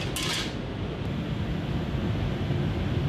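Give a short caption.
Metal parts clinking and being handled on a wooden workbench.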